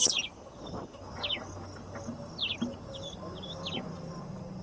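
Open-grassland ambience: a steady high insect drone with short, falling bird chirps several times over. A couple of loud, scratchy bursts come right at the start, and a low hum joins in about two seconds in.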